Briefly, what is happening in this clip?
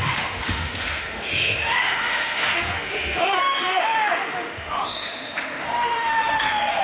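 Basketball being dribbled on a hardwood gym floor, with a string of short bounces, amid voices of players and spectators calling out in an echoing gymnasium.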